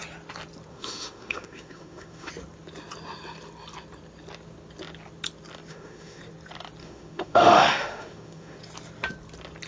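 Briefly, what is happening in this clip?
A person chewing green-lipped mussels close to the microphone, with many small wet mouth clicks.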